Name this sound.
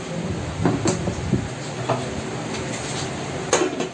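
pot lid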